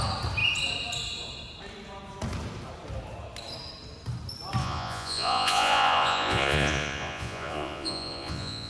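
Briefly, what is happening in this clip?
Indoor volleyball play on a hardwood court: the ball being hit and thudding on the floor many times, short high sneaker squeaks, and players' voices calling out, all echoing in a large hall.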